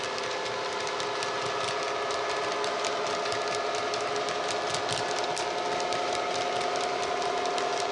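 ESU LokSound DCC decoder in a model Class 66 playing its free Class 66 sound file through the locomotive's small speaker: a recorded EMD two-stroke diesel engine held at a steady note. The light, irregular ticking of the model wagons' wheels running over the track is heard with it.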